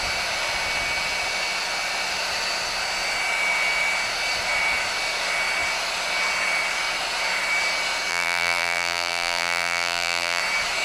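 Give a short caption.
Heat gun blowing hot air steadily, a continuous rush of air with a high motor whine, while it shrinks non-slip heat shrink tubing onto a handle.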